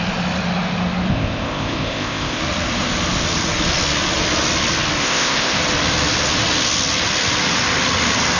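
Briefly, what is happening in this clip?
Twin-engine turboprop aircraft running on the airport apron: a loud, steady hiss and whine.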